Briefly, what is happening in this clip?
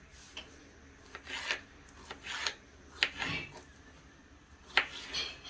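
Small kitchen knife dicing a soft peeled avocado on a plastic cutting board.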